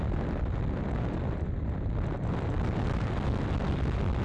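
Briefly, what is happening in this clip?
Wind noise over the bike-mounted camera's microphone and the riding noise of a Honda NC700X's parallel-twin engine while moving at speed.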